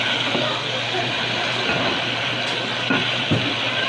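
Coconut worms frying in hot oil in a metal pot: a steady sizzle while a metal spatula stirs them. There is one sharp clink of the spatula against the pot about three seconds in.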